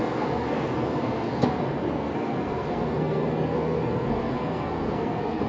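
Steady road and engine noise of a car driving at city speed, heard from inside the cabin through a dashcam. A sharp knock sounds right at the start and a smaller click about one and a half seconds in.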